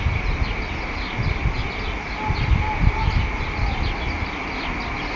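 Small birds chirping in quick repeated notes, several a second, over a low rumble of street traffic.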